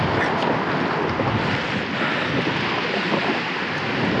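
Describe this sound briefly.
Small surf and water washing around an inflatable kayak, with wind buffeting the microphone.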